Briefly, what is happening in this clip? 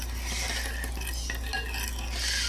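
Metal spoon stirring and scraping a thick mixture of baby-bird hand-feeding formula in a glass bowl, with many small clinks of the spoon against the glass. A steady low hum runs underneath.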